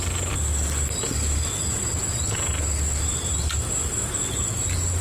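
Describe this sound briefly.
Insects trilling in a steady high drone, with a softer pulsing chirr coming and going beneath it and a few sharp clicks.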